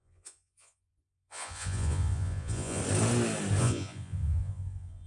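TVS motorcycle: two small clicks of the key in the ignition, then the engine starts about one and a half seconds in and runs, revving up once and settling back. A brief, very loud beep a little after five seconds in is the loudest sound.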